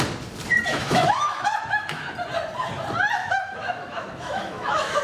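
Several young women laughing and giggling in high voices. A rushing hiss stops about a second in, just before the laughter starts.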